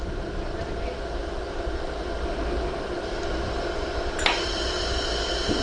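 Steady hum of a LaserStar laser welding machine running. About four and a half seconds in there is a single sharp click, and a high thin whine joins the hum after it.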